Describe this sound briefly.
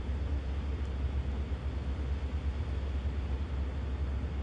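Canadian Pacific diesel freight locomotives approaching under power, a steady low engine rumble.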